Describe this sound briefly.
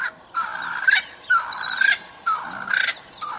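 Bush ambience.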